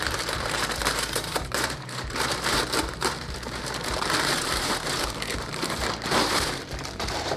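Thin clear plastic packing bag crinkling and rustling as it is handled, opened and a pair of trousers pulled out of it; the crinkling stops about three-quarters of the way through.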